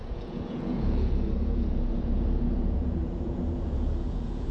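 Steady engine drone with a deep rumble, starting about a second in and holding level.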